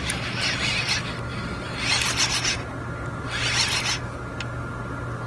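Shimano Scorpion DC baitcasting reel being cranked in about three short raspy spurts, winding line in on a hooked fish.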